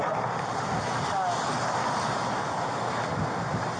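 Steady rustling and wind noise on a body-worn camera microphone as the wearer moves along a wooden fence, with a brief faint voice about one and a half seconds in.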